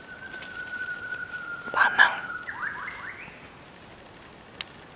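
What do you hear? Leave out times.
Steady high-pitched drone of forest insects.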